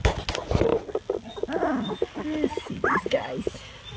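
Two-and-a-half-week-old puppies whimpering and squeaking in many short cries that rise and fall in pitch, with a few sharp knocks in the first second.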